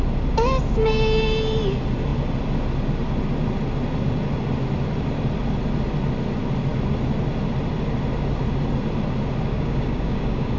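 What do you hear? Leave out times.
Cabin noise of a Subaru BRZ driving on a city street: steady tyre and road rumble with its flat-four boxer engine underneath.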